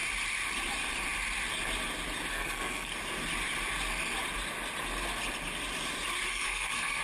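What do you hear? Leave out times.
Go-kart being driven at speed round an indoor track.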